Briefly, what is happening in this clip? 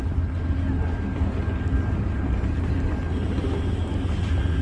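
Steady low rumble of a vehicle, with a faint thin high tone above it.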